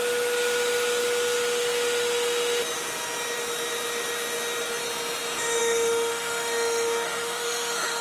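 Compact trim router running at speed with a steady high whine as its bit mills the channel of an aluminium extrusion profile, widening it to take a 6 mm belt. In the second half the level wavers as the cut loads the motor.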